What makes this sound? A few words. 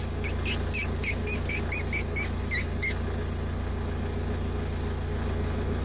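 squeaks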